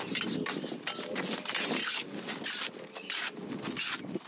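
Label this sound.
clatter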